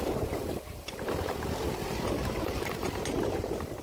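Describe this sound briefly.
Wind buffeting the microphone over the rumble of a moving vehicle on the road, rising and falling unevenly.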